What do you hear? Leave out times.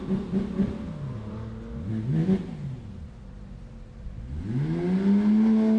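A succession of supercars accelerating hard, among them a Lamborghini Gallardo V10, a Ferrari F12 V12 and a Porsche 911. Each engine climbs in pitch and drops back at the upshifts, one car after another.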